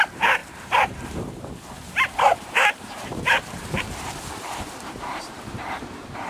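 A dog barking: about eight short, sharp barks in two quick runs over the first four seconds, then only fainter sounds.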